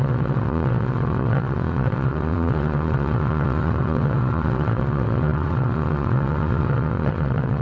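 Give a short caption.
Offshore racing powerboat's engines running hard at speed, a steady loud drone heard from inside the boat's enclosed cockpit canopy.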